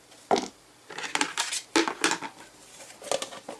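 A collapsible silicone bowl and its plastic grater lid being handled, giving a series of clicks and knocks, several in a quick cluster.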